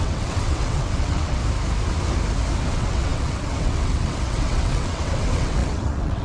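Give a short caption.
A motorboat under way: a steady low rumble of the motor and rushing water, with wind buffeting the microphone.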